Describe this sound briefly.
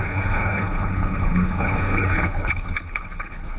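BMW 328is straight-six engine run hard at wide-open throttle, heard from inside the cabin. It climbs in pitch and drops back at each gear change, over and over. The exhaust is disconnected at the midpipe.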